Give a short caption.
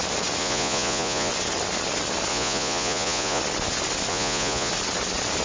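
Steady, even hiss like static, brightest in the high treble and unchanging throughout, with no distinct stirring or tapping sounds standing out.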